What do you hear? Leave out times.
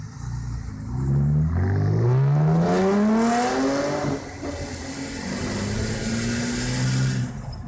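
2013 Chevrolet Camaro's 3.6-litre V6 with a straight-piped exhaust accelerating hard.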